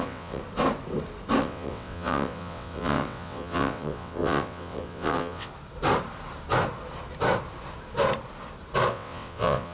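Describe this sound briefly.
Nickel Plate 2-8-4 Berkshire steam locomotive working slowly.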